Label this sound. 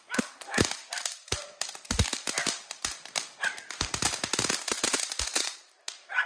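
firework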